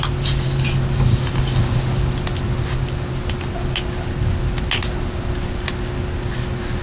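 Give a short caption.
Slime being handled and squeezed through a garlic press: faint, scattered sharp clicks and soft sticky sounds over a low steady hum.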